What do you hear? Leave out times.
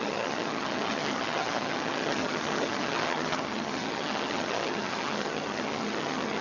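Boat engines running at speed over steady surf, wave wash and wind noise, the engine hum low and even, shifting in pitch a few times.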